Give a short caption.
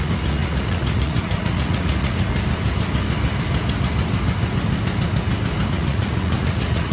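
Heavy diesel engines of mobile cranes running steadily, a low, even rumble.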